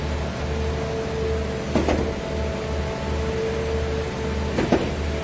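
Diesel concrete pump running: a steady engine and hydraulic drone with a pulsing low rumble and an on-and-off hum, and a sharp clunk about every three seconds, twice here, as the pumping cylinders change stroke.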